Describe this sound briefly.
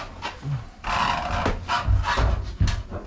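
Knocks, thumps and scraping of a man climbing up through a ceiling access hatch into a roof cavity.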